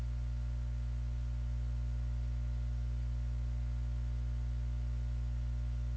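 Steady low electrical hum with faint hiss, unchanging throughout.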